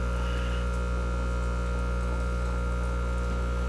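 Steady electrical mains hum: a low drone with a few fainter steady tones above it, unchanging throughout.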